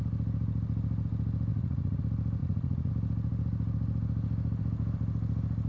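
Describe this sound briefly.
Yamaha R7's parallel-twin engine idling steadily, with no revving.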